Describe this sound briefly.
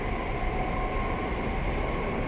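Interior running noise of a Madrid Metro 5000-series (4th subseries, CAF) car travelling at speed through a tunnel: a steady rumble of wheels on rail, with a steady high whine on top.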